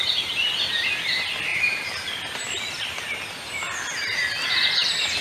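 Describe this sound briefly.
Dense chorus of many birds calling at once: short, high chirps and trills overlapping throughout, over a faint outdoor hiss.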